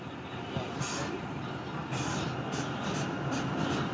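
Indian Railways WAP-7 electric locomotive approaching and passing close by, hauling an express train. From about two seconds in, its wheels click over rail joints several times a second, and the sound grows louder toward the end.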